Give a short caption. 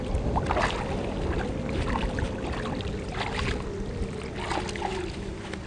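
Shallow river water splashing and sloshing as a large Wels catfish is gripped by the jaw and dragged toward the bank, its tail thrashing, with several short sharp splashes. Underneath, a steady rumble of wind on the microphone and a wavering low hum.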